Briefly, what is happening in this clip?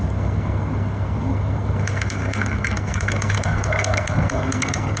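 Rapid, irregular light clicking of a tool tapping against the sides of a small plastic cup as lacquer paint is mixed.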